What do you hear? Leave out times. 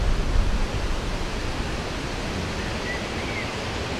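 Outdoor ambience.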